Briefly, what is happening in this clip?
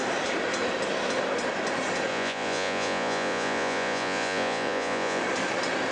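Loaded freight train of covered hopper cars rolling past at steady speed: a continuous rumble and clatter of steel wheels on the rails.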